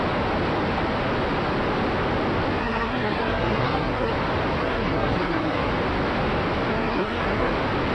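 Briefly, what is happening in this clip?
Steady rush of wind buffeting the onboard action camera's microphone on an E-flite T-28 Trojan RC plane in flight, mixed with the plane's propeller and electric motor, with a faint steady tone running underneath.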